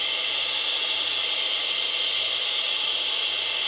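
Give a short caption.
CNC wood router's spindle running at high speed as its bit carves lettering into a wooden sheet.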